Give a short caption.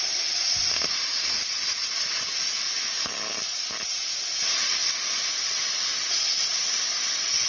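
Handheld plasma cutter cutting through metal: a loud, steady hiss of the arc and air.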